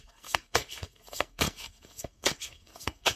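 A deck of oracle cards being shuffled by hand, the cards slapping together in short, quick strokes, about three or four a second and unevenly spaced.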